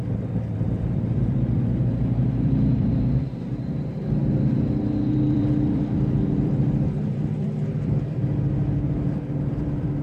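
Steady engine and road noise of a car being driven, heard from inside the cabin. The level dips briefly about three and a half seconds in, and the engine hum then settles a little higher in pitch.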